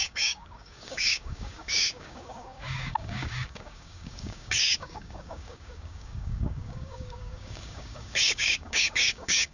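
A person making short, hissing "psh" calls to urge on a herding dog. They come singly at first, then in a quick run of about six near the end. Chickens cluck faintly underneath.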